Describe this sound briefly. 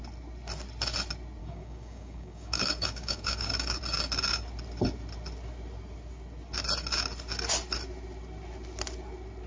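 Kitten grappling with a cat tree's plush toy mouse, setting off bursts of metallic jingling.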